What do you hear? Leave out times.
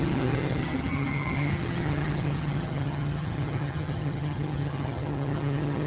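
Bướm chân xanh fighting rooster crowing, over a steady low rumble.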